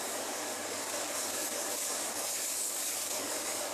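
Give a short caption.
Steady background hum of a shop, with three sharp knocks of a butcher's knife against the cutting board.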